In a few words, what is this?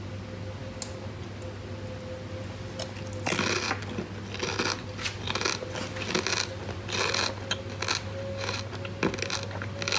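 crispy pork skin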